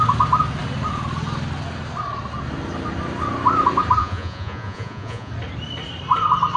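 Caged zebra doves (perkutut) cooing: repeated short phrases of quick high coos, three loud and two softer, a few seconds apart. A steady low hum runs underneath.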